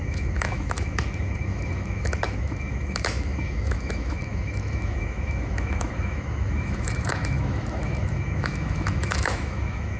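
Shikra tearing flesh from a pigeon carcass with its beak: scattered sharp clicks and snips, the loudest about three, seven and nine seconds in, over a steady low hum and a faint, steady high tone.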